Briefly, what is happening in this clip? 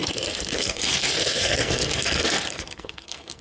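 A sheet of white packaging crinkling as it is handled right against the microphone.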